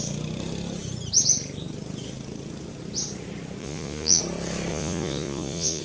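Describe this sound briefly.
A small bird giving short, sharp, high chirps over and over at irregular intervals, over a low background rumble that swells and fades a few times.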